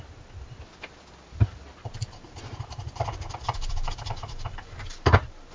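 Small screwdriver driving a lock plate screw into a steel flywheel: light metal scraping and clicks, with a quick run of fine ticks in the middle and a sharper click about one and a half seconds in and another near the end.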